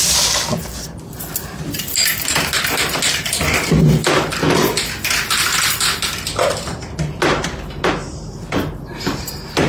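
A large sheet of card being handled and set down on a paper-covered tabletop: rustling with a run of light taps and knocks.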